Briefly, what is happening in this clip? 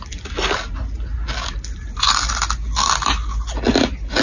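Lumps of charcoal bitten and chewed: a rapid run of short, dry, brittle crunches.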